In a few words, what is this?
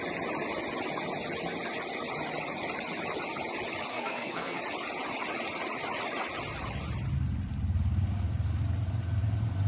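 UTV engine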